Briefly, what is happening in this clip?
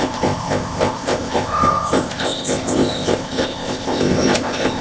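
Narrow-gauge steam locomotive hauling goods wagons past, with hissing steam and a rapid, even beat of chuffing and wheels clicking over the rails.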